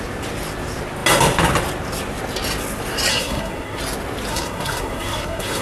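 A metal spoon stirring and scraping hush puppy batter of cornmeal and hot milk in a stainless steel mixing bowl, over a steady kitchen hum. About a second in comes a loud, ringing clatter of metal on metal, with a smaller clink a couple of seconds later.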